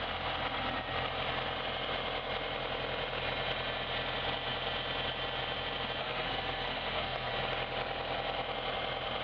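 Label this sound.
tractor engine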